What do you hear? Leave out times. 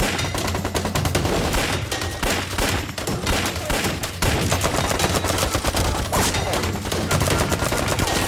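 Sustained small-arms battle gunfire: many guns firing at once, shots rapid and overlapping in a dense, unbroken volley.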